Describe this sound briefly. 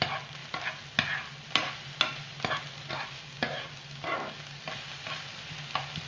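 Diced vegetables sizzling in oil in a nonstick frying pan while a metal spoon stirs them, clacking and scraping against the pan in quick runs.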